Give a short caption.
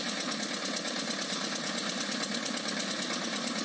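Engine of a site concrete mixer with a hoist running steadily.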